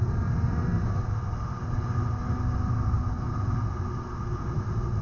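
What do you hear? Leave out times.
Motorcycle engine running at a steady road speed.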